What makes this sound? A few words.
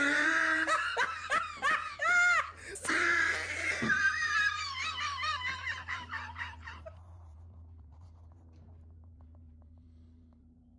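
laughter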